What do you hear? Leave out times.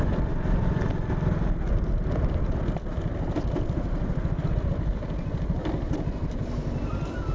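Motorcycle being ridden on an open road: engine running steadily under a heavy, even rumble of wind on the microphone.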